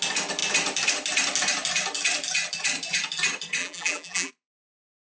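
Mini lathe motor spinning a wire-winding arm at speed to rewind an electric motor armature: a steady hum under a fast metallic clatter. It stops abruptly about four and a half seconds in.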